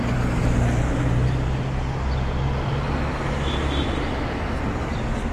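City street traffic: a motor vehicle's low engine hum passes close by, loudest about half a second in and then fading, over a steady wash of road noise.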